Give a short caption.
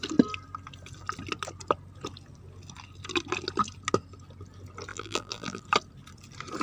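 Wet mud squelching and dripping in irregular short smacks as hands dig into a swamp-eel burrow in soft mud.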